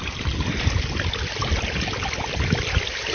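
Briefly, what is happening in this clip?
Wind buffeting the microphone in uneven gusts, over a faint steady trickle of puddle water running off the asphalt road through a channel dug in the verge into the ditch.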